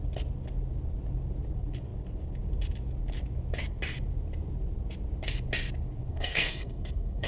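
Hand screwdriver turning a screw at a flush wall socket back box: irregular small clicks and scrapes of the blade in the screw head, a couple of them louder near the end.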